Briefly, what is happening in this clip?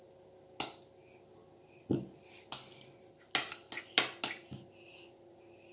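Metal spoon clinking and knocking against a glass mixing bowl while stirring a thick cream-cheese mixture, in irregular strikes.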